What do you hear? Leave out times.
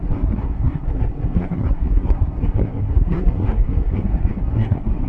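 Steady wind rush and road noise while riding a Honda CB500X motorcycle at cruising speed, with the wind buffeting the microphone.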